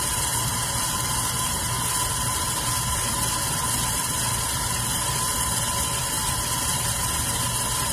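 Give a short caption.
Red metal electric fan running steadily: an even whirring hiss of moving air over a constant motor hum with a steady whine, unchanging throughout.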